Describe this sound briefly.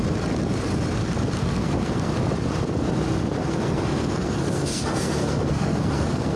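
Motorcycle engine running steadily while riding, under heavy wind and road noise.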